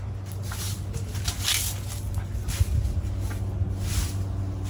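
Puppy rummaging in a pile of cut leaves and twigs: several short rustles, the loudest about one and a half seconds in, over a steady low background hum.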